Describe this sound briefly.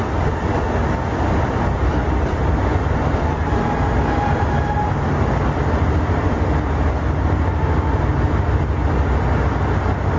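KiHa 189 series diesel express train pulling into the platform.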